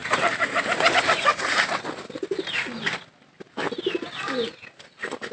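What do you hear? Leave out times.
Domestic pigeon cooing on its nest.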